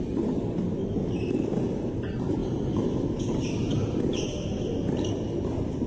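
Tennis on a court: many short, high squeaks of players' shoes and a few sharp knocks of the ball, over a steady loud low background rumble.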